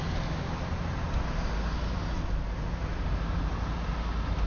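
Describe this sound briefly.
Six-cylinder Chevrolet Omega sedans driving in city traffic, heard from inside one of the cars: a steady, deep engine rumble mixed with tyre and road noise.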